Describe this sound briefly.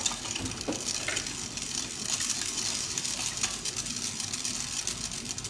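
A plastic petri dish being slid in circles across a hard bench top, making a steady scraping rustle full of fast fine scratches. The dish is swirled to spread the liquid bacterial culture over the agar.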